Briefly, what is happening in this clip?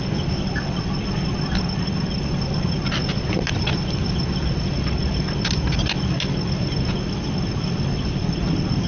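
Sparse sharp clicks and taps from hands handling a wire lead, perfboard and 9 V battery on a wooden table.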